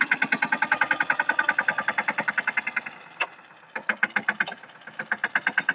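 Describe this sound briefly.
Small Mahindra Yuvraj NXT tractor's single-cylinder diesel engine starting with a sudden loud clatter and running with a heavy, even pulse.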